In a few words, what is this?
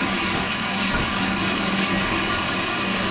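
fidget spinner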